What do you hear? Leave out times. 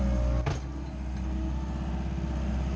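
Wacker Neuson 901s skid steer loader's 50 kW diesel engine running hard as the machine drives over rough dirt, heard from the operator's cab, with a whine that rises and falls.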